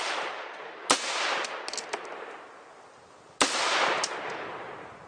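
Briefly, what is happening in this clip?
About twenty single shots from a semi-automatic 5.56 AR-15 rifle, each trailing off in a short echo.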